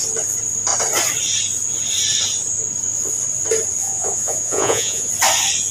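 Cloth duster rubbed across a whiteboard in a series of short, faint brushing strokes, over a steady high-pitched whine.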